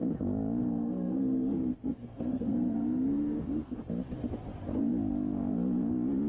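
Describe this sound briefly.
Off-road dirt bike engine revving hard and easing off again and again.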